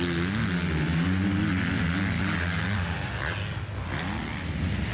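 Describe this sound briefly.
Motocross bikes racing close together through sand corners, their engines revving up and down as the riders roll on and off the throttle.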